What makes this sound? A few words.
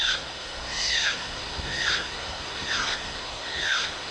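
porcupine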